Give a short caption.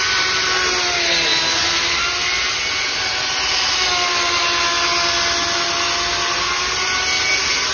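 Corded Makita electric chainsaw running steadily as its chain skims across the top of a thick log-slab tabletop. Its whine sags briefly in pitch a few times as the chain bites into the wood.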